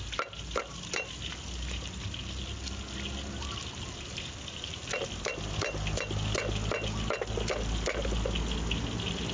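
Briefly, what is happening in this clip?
Wooden pestle pounding garlic in a wooden mortar.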